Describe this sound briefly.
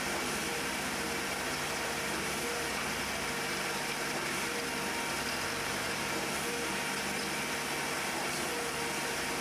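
Topworld C7 truck-mounted concrete mixer pump running steadily at work, its engine and mixer giving a loud, even machine noise with a few steady tones.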